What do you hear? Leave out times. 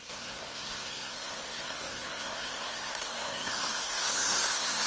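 N-scale model electric trains (Tokyu 5000 series and 2020 series) running on model track, their wheels and motors making a fine rattling, clicking rolling noise. The noise builds as the trains speed up and come past close by.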